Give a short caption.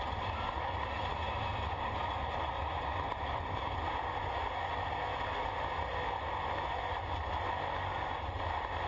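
Off-road race vehicle's engine running steadily at speed, heard from inside its open, roll-caged cockpit as a loud, even drone mixed with road noise.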